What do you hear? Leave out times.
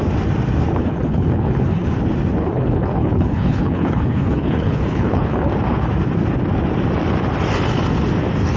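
Inside a small Mitsubishi hatchback driving in traffic.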